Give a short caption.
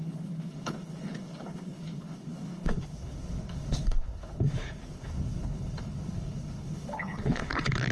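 A steady low hum with faint irregular ticks.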